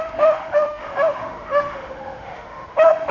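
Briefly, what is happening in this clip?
Beagles baying on a rabbit's trail.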